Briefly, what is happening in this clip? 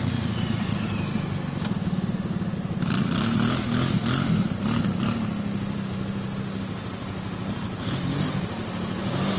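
Kawasaki Brute Force 750 ATV's V-twin engine revving up and down as the quad is driven through mud, with several stretches of loud rushing noise.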